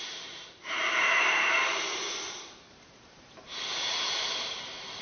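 A man's slow, deep breathing: two long breaths of about two seconds each, the first starting about a second in, the second about halfway through.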